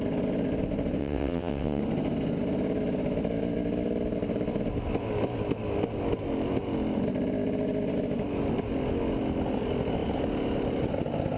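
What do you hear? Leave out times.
Dirt bike engine running steadily while riding along a gravel trail.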